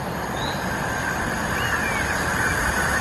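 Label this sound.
bird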